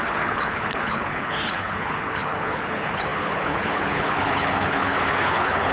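Indian palm squirrel calling: a steady run of short, sharp, high chirps, roughly one every half second to a second, over a steady background noise. A single sharp click about half a second in.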